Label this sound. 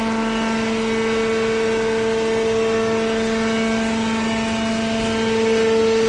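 hydraulic baler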